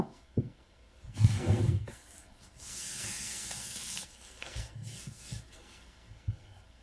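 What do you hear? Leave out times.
Handling of an ink brush and paper.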